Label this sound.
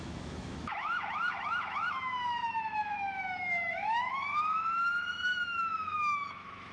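siren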